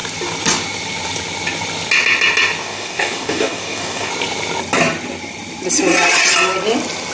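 A spoon knocking and clinking against an aluminium pot as chicken with tomatoes and yogurt is stirred, with a quick run of clinks about one and a half seconds in. About four and a half seconds in, the aluminium lid is set down on the pot with a sharp clank so the curry can cook covered.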